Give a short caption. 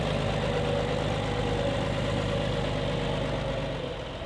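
John Deere 3040 tractor's diesel engine running steadily at low revs, with a knocking diesel note.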